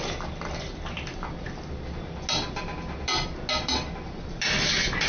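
Serving spoon clinking and scraping against a cooking pot as parboiled rice is spread over the mutton curry layer: quiet at first, then about five short sharp knocks in the second half.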